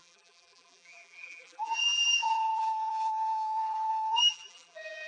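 Hudswell Clarke 0-6-0 saddle-tank steam locomotive's whistle sounding: one long steady blast of about two and a half seconds, then a second, lower-pitched blast near the end.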